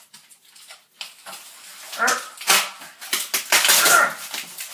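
Packing tape and cardboard being ripped open by hand: a run of loud, scratchy tearing rasps that start about a second in and come thicker and louder through the second half.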